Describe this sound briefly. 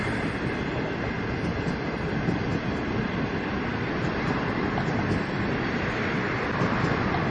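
Green 25G-type passenger coaches rolling past at steady speed: a continuous rumble of wheels on rail with occasional light clicks.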